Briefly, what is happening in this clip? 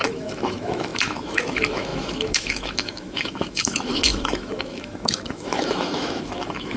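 Biting and chewing of peeled mandarin orange segments.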